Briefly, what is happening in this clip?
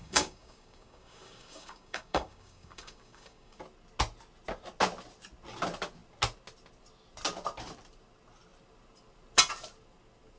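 Hands opening and handling a cardboard trading-card hobby box.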